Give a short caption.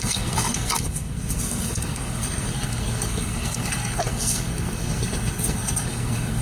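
Scattered light clicks and knocks from hands handling a car's front strut and the wheel-speed-sensor wiring.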